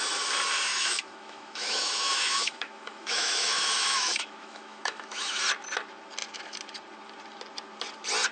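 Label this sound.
cordless drill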